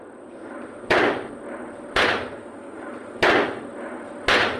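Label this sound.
blows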